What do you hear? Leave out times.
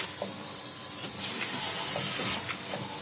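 Pouch packing machine for zipper bags running.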